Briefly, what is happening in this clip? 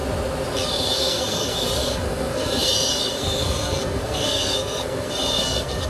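Dental lab micromotor handpiece with a carbide bur grinding a PMMA prototype tooth.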